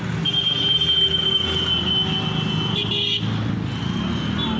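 A motor vehicle engine running close by, a steady rumble with a steady high-pitched tone over it that breaks off briefly about three seconds in.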